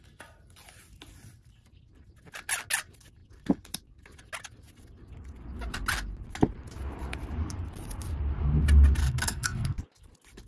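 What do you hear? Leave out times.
Nuetech adhesive rim tape being peeled off its roll and pressed by hand onto a spoked motorcycle rim, in irregular crackling tears and rubs.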